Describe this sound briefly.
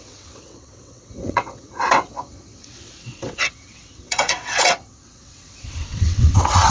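Scattered knocks and clicks of a metal camping kettle and paper cups being handled and set down on a portable gas stove and table.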